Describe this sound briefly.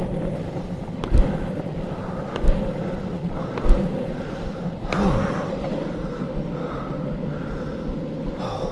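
Longboard wheels rolling over tarmac.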